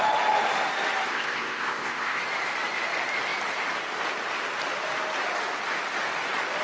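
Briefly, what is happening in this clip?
A large audience applauding steadily, the applause slowly fading away.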